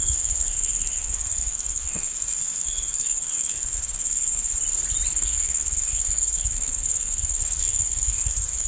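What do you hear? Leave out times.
Steady high-pitched chorus of insects.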